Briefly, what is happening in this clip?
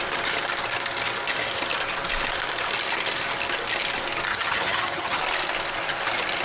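Lego Great Ball Contraption modules running together: a steady clatter of small plastic Lego balls rolling, dropping and knocking through plastic mechanisms, over a steady whine of small Lego motors and gears.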